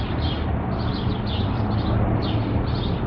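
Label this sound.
chirping animal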